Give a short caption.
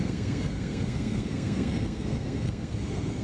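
Passenger airliner on final approach, heard from inside the cabin: a steady rush of engine and airflow noise with a faint high whine.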